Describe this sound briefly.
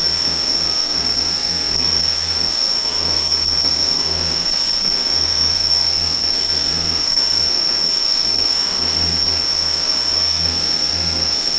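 A steady high-pitched whistle over an even hiss, never changing in pitch or level: noise from the audio channel of an analog FPV video link.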